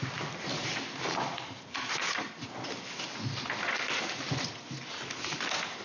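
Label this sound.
paper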